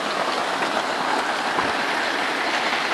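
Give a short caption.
Steady rain falling, an even continuous hiss with a few faint ticks of drops.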